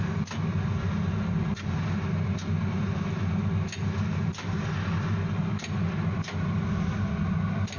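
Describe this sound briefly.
Automatic laser cutting machine for corrugated cardboard running, with a steady low hum throughout.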